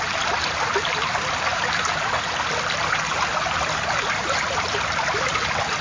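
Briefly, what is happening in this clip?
Running water trickling steadily, as in a small stream, with many fine splashing ticks.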